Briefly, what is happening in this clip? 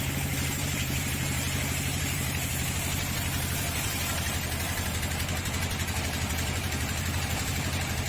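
Band sawmill running steadily as its blade rips lengthwise through a log: a constant machine hum under the hiss of the blade cutting wood.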